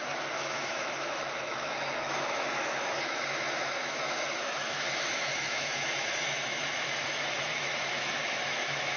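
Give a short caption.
Heat gun blowing hot air steadily, its fan running with a faint motor hum, while it shrinks heat shrink tubing onto a battery plug.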